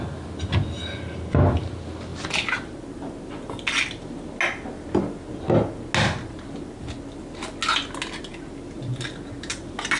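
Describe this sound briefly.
Scattered knocks and clinks of kitchenware.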